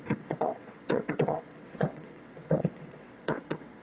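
Computer keyboard typing: about a dozen light key clicks at an uneven pace, some in quick clusters of two or three.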